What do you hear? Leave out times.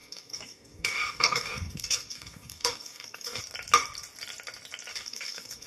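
Whole spices and cashews sizzling as they fry in hot ghee and coconut oil in an aluminium pressure cooker.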